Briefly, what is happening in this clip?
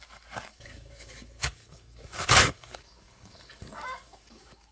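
Sharp, separate knocks and taps at irregular spacing.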